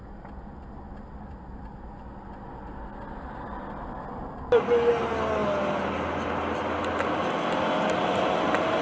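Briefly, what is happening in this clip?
Dashcam recording inside a car: steady engine and road rumble in city traffic.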